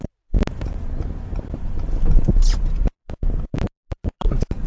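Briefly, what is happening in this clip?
Pickup truck plowing snow: the engine runs under a heavy low rumble, with scraping and rushing noise from the plow work, and the sound cuts out abruptly several times.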